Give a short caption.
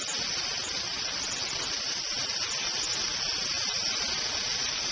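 Spark gap of a high-voltage Tesla hairpin circuit firing continuously.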